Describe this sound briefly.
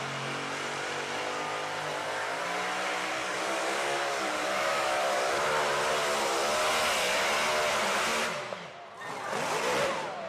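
Tractor engine running hard under heavy pulling load.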